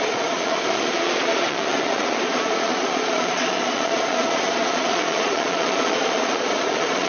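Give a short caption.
Vacuum cleaner running steadily: continuous rushing air noise with a steady motor hum.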